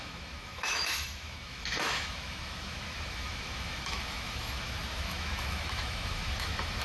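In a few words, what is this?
hammer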